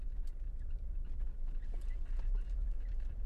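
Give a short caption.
Steady low rumble of a camper van's engine and tyres on the road, heard from inside the cab while driving.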